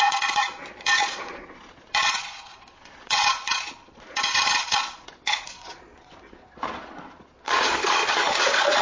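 Small hard pieces dropped by the handful into a metal stockpot, each drop a short ringing clatter against the pot, about one a second. About seven and a half seconds in it turns into a continuous clatter as the contents are stirred.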